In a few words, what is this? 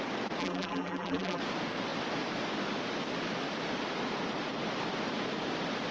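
river rapid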